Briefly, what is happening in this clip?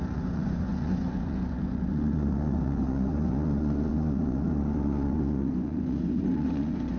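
Husky motorized snow tow (motor-dog) engine running steadily under load as it pulls two people over the snow, a loud even drone.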